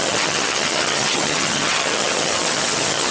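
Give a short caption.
Loud, steady rush of freefall airflow buffeting a skydiving camera's microphone.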